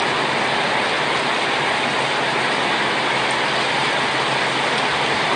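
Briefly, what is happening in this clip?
Heavy rain falling steadily: an even, unbroken hiss of downpour.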